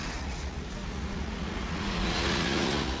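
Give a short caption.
A van pulls away.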